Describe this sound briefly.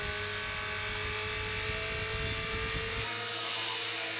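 Align T-Rex 250 micro electric RC helicopter's motor and rotor spooling up.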